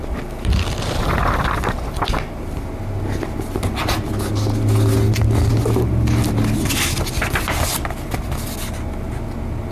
Sound effects > Objects / House appliances
Softcover Pages
I turn and flip through the pages of a softcover book